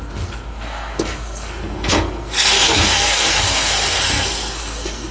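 A wheel rim set down on a tire changer's turntable with a clunk, then a hiss of compressed air for about two seconds as the machine's pneumatic clamp jaws close on the rim, with a knock as they grip.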